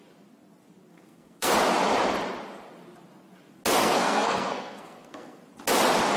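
Three 9mm shots from a CZ Shadow 2 pistol, about two seconds apart, each report trailing off over about a second.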